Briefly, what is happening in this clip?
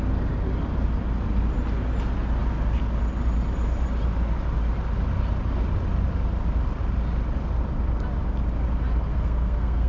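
Outdoor city ambience: a steady low rumble of distant road traffic.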